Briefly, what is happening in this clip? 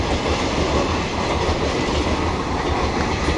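Indian Railways passenger coaches of an express passing close at speed, their wheels running loudly and steadily over the rails.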